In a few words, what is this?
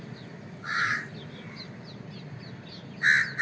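crow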